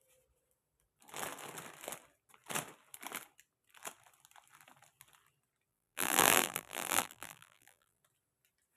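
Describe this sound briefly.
A clear plastic bag crinkling and rustling as soft baby bedding is handled and packed into it, in several separate bursts with quiet pauses between.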